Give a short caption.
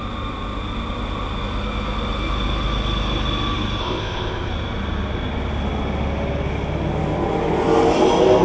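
SNCF Z 6400 electric multiple unit pulling away, its traction motors whining in several tones that rise steadily in pitch as the train gathers speed, over a low rumble. It grows louder as the cars roll past.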